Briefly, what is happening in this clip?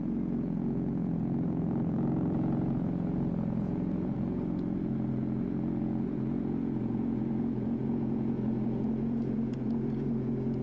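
2006 Honda CBR1000RR's inline-four engine idling steadily as it warms up, heard close to its aftermarket slip-on muffler.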